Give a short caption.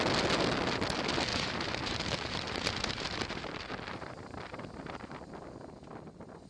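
Loud wind noise on a helmet camera's microphone with road noise from a BMW R1200RT-P motorcycle at dual-carriageway speed.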